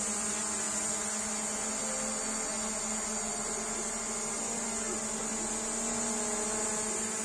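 SJRC F11 Pro quadcopter's brushless motors and propellers buzzing steadily as it hovers: an even hum made of several held tones, with a high hiss over it.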